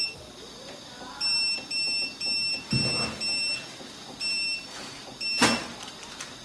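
Growatt SPF5000ES solar inverter's control panel beeping as its buttons are pressed: about eight short, high beeps, several in quick succession, each one acknowledging a key press. A sharp knock comes near the end.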